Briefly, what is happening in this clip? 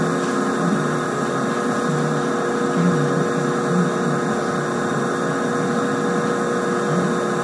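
Steady electrical hum made of several held tones over a low hiss, with a few sharp clicks.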